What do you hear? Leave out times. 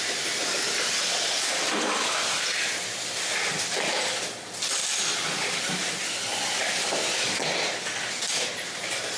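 Lego combat robots fighting: the steady whir of their small electric drive motors and spinning weapons, broken by repeated clattering hits of plastic Lego parts as the spinners strike.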